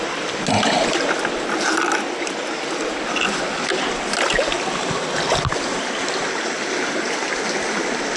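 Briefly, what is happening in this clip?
Steady rush of flowing creek water, with scattered sharp clicks and short rustles of hands working a fish out of a rubber-mesh landing net and fishing line.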